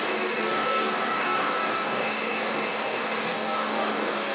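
Handheld electric leaf blower running at full speed: a steady high motor whine over a loud rush of air.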